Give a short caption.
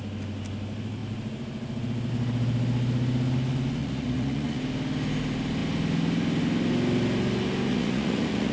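Turbo-diesel Chevrolet Silverado pickup engine pulling at full throttle on a chassis dynamometer during a ramp run.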